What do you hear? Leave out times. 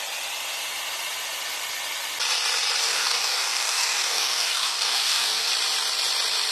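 Electric angle grinder with a chainsaw adapter running, its chain cutting through a wooden log.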